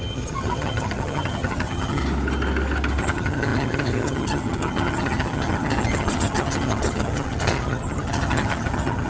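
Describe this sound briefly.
Komatsu crawler bulldozer's diesel engine running steadily under work, with frequent short knocks and clanks over a heavy low rumble.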